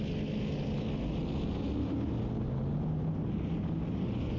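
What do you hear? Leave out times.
Offshore racing boat's naturally aspirated V16 engines running hard at speed, with wind and water rushing past.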